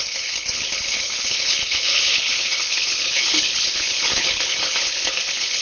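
Oil tempering with garlic and dried red chillies in an aluminium pot bursts into a loud, steady sizzle the moment fresh leaves are dropped in, with a metal ladle stirring through it.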